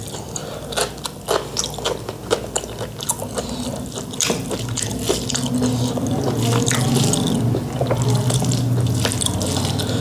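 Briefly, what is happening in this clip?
Close-miked chewing of rice and chicken curry eaten by hand, with many irregular wet mouth clicks and bites, and fingers mixing rice and curry on the plate.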